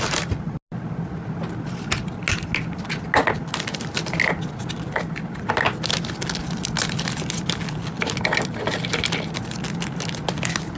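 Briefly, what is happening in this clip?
Plastic packaging crinkling and rustling: a plastic mailer bag is cut open and clear zip-lock bags of dry hamster food are handled.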